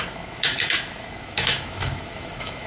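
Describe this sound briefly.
A few small, sharp clicks and taps of a Phillips screwdriver and the plastic and metal parts of a Tokyo Marui Glock 18C airsoft pistol being handled while a screw is taken out of the back of the frame.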